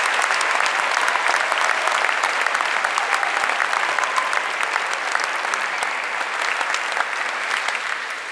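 A large audience clapping, the applause dying away over the last couple of seconds.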